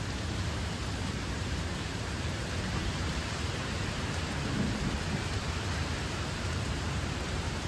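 Very heavy rain pouring down in a steady, even hiss, falling on leafy trees and a paved terrace.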